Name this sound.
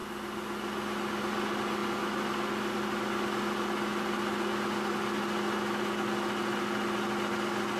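machine hum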